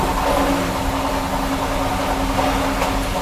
train from munich to zurich, near buchloe
recorded june 7, 2008. - project: "hasenbrot - a private sound diary"